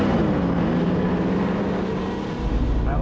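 Engine of a lifted Jeep Cherokee driving over sand: it climbs in pitch under throttle, drops back about half a second in, then runs steadily. Near the end it gives way to the lower, steady rumble of a vehicle heard from inside its cab.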